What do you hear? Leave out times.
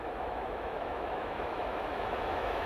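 Approaching diesel passenger train, a class 854 railcar running with a class 954 driving trailer and a class 814 RegioNova unit. Its steady rumble of wheels and engines grows gradually louder as it nears.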